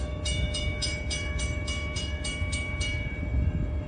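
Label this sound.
crossing bell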